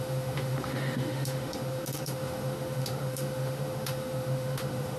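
Sparse light clicks and ticks, about eight spread over a few seconds, from an ASSA Ruko 2 padlock body being handled as its driver pins are worked out one at a time.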